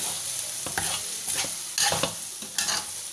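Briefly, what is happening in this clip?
Sabah yellow noodles in soy sauce sizzling faintly in a wok.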